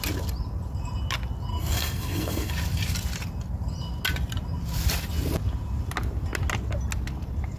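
Scattered sharp clicks and short rustles of dry kindling sticks and a plastic bag being handled at a fire pit, over a low steady rumble.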